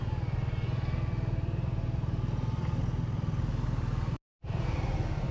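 An engine running steadily, a low even rumble. The sound cuts out completely for a split second about four and a half seconds in.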